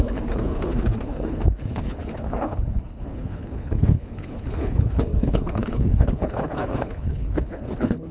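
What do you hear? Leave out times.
Mountain bike riding down a singletrack: the rattle and crunch of tyres and frame over the trail, with frequent sharp knocks, under heavy wind noise on the microphone.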